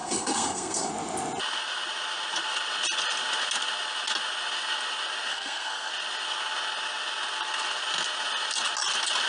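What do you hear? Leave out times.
Metal clinks and rattles as a wheel and its fittings are handled onto a steel hub.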